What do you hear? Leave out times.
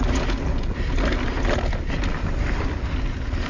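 Mountain e-bike riding fast down a dirt trail: tyres rolling over dirt with the bike rattling and knocking over bumps, under heavy wind buffeting on the microphone.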